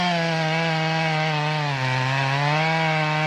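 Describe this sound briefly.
Stihl MS 382 72 cc two-stroke chainsaw at full throttle cutting through a log, its pitch wavering and dipping briefly under load.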